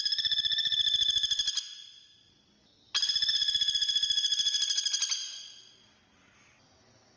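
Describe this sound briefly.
Common flameback woodpecker calling.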